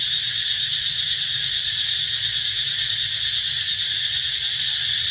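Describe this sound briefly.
Loud, steady, high-pitched insect chorus.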